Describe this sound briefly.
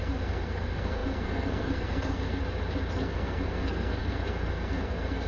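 Small Kö-class diesel shunting locomotive (Kö 5049) under way: its diesel engine gives a steady, loud low drone, heard close up from on the locomotive.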